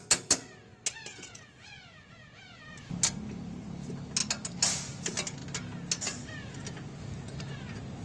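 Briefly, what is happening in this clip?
Socket wrench clicking as a nut is worked loose.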